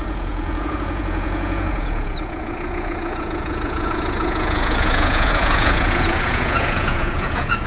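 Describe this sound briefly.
Hyundai H-1 van towing a boat trailer drives up a dirt road and passes close by.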